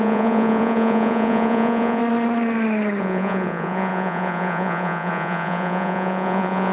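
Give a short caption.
Two-stroke racing kart engine at racing speed, heard from the driver's seat.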